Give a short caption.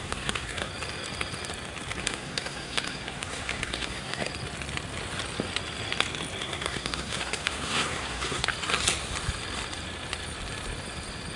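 Small wood campfire crackling with scattered pops under a frying pan of fish simmering in tomato sauce.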